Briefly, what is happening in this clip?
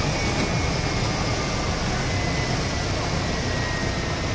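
Military transport helicopter on the ground running over a steady rumble and rushing noise.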